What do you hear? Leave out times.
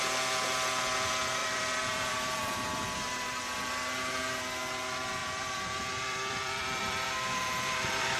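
Gas-powered radio-control model airplane in flight, its small two-stroke engine running steadily like a chainsaw.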